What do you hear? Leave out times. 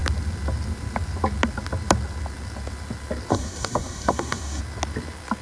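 Handling noise at a lectern microphone: scattered sharp clicks and knocks over a low steady hum.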